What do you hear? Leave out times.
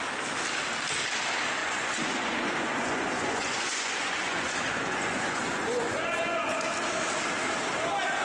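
Ice hockey play in an indoor rink: skates scraping the ice and sticks, puck and boards clacking and knocking in quick irregular hits, with voices of players and spectators calling out at times.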